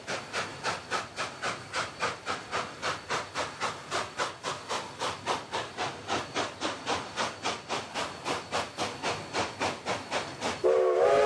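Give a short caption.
Cumbres & Toltec narrow-gauge steam locomotive working hard, its exhaust chuffing in a quick, steady rhythm.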